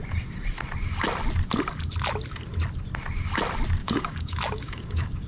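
Water splashing and sloshing close by, in a string of short swishes that come in pairs.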